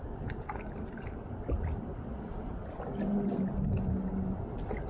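Shallow river water running and lapping around a wading angler's legs, with a few small clicks. A brief, steady low hum comes about three seconds in.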